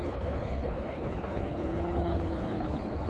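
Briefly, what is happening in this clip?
Side-by-side UTV engine running steadily at speed on a dirt track, its note drifting gently up and down over a dense low rumble.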